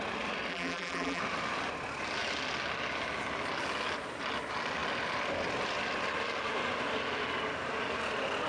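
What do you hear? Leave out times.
Six-wheeled trial truck's engine working and revving under load as it crawls over rough, rocky ground, with a high whine rising and falling and scattered knocks.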